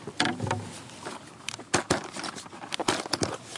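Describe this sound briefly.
Fishing gear handled in a plastic kayak: a clear plastic tackle box rummaged through and metal lure hooks jingling, as irregular bunches of clicks and rattles.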